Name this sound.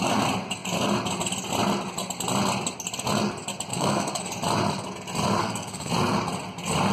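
car engine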